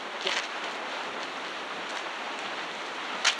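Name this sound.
stream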